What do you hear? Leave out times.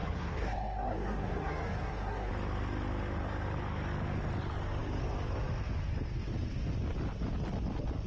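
A jump plane's propeller engine running on the ground with a steady low drone.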